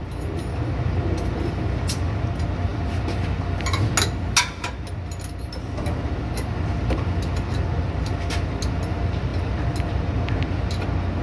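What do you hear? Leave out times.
Hand tools clicking and clinking on metal under a car as a power steering pump is worked on.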